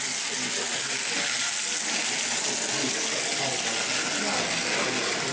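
Model train running on its track: a steady, even rattle and whir of wheels on rail and the small locomotive motor, with faint voices behind. It cuts in just after the start and stops abruptly shortly before the end.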